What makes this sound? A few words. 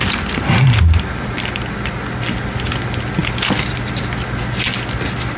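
kitten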